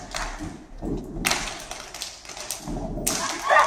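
Step team stepping: an irregular run of sharp stomps and claps with some reverberation. Shouting voices start near the end.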